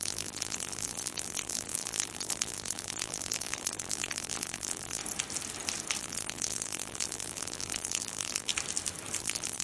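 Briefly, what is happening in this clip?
Heavy rain falling steadily into a shallow puddle on pavement: a dense, even patter and hiss of drops splashing into standing water.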